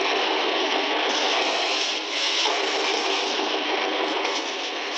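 Loud, steady din of a cavalry battle on an old film soundtrack, a dense unbroken roar with no separate shots or hoofbeats standing out.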